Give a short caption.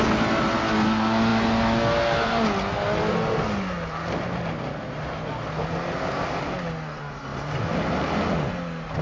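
Small Suzuki SJ 4x4's engine revving up and down repeatedly under load as it climbs over rocks.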